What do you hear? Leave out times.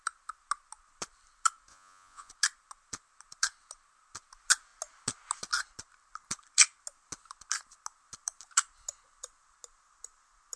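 Solo beatboxing: a fast, uneven run of sharp, mouth-made percussive clicks, kicks and snares.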